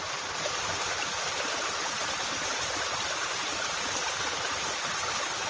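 Creek water flowing steadily, a continuous even hiss with no breaks; the creek is running high after heavy rain.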